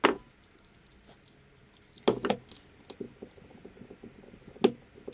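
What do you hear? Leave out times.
Small clicks and knocks as a screwdriver works screws into the plastic frame of a ZTE MF910 pocket WiFi modem and fingers handle the case. The sounds are irregular, with about half a dozen sharper knocks among quieter ticks.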